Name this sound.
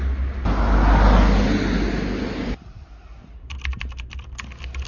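outdoor ambience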